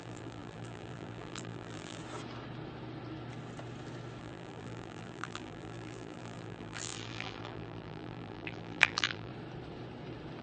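Hands crushing and crumbling gym chalk chunks into powder, with soft scattered crunches and a few crisp cracks, the sharpest about eight and a half seconds in. A steady low hum runs underneath.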